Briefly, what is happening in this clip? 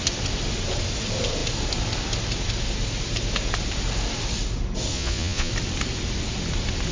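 Forklift wheel bearing being packed with grease by hand: scattered small clicks and squishes of greasy fingers working the bearing, over a steady hiss.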